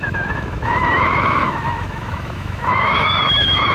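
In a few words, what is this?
motorcycle ride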